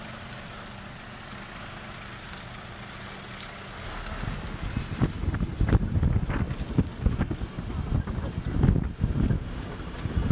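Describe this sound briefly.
Wind buffeting the microphone on the open top deck of a moving bus, over the bus's running noise.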